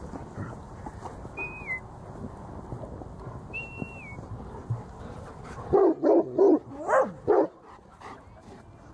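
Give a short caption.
A dog barking.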